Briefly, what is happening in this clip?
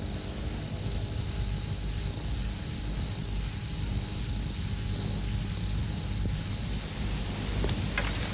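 Steady high-pitched chorus of insects.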